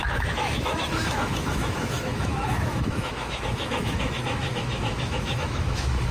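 Brief dog vocalizations right at the start, over a steady low rumble of outdoor air. About two and a half seconds in, a rapid, even ticking chatter runs for roughly two seconds.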